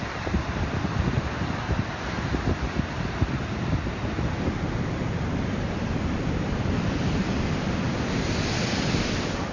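Storm wind and heavy breaking seas: a steady rushing noise, with wind buffeting the microphone. A louder, hissing rush rises near the end.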